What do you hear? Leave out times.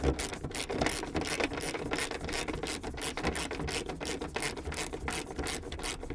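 Ratchet wrench with a 14 mm socket clicking rapidly as it runs down a seat belt's lower anchor bolt.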